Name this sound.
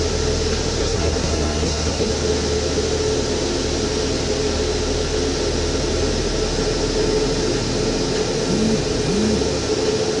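airport machinery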